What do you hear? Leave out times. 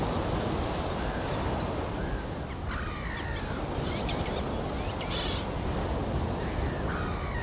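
Gulls calling over a steady wash of wind and surf: scattered calls through the first part.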